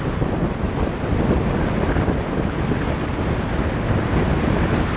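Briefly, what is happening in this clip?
Steady wind rush over the microphone mixed with motorcycle engine and tyre noise, at a constant cruising speed on the open road.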